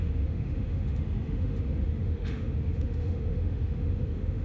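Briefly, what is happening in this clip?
Airbus A319 cabin noise on final approach, heard from a window seat over the wing: a steady low rumble of engines and airflow with a steady droning tone.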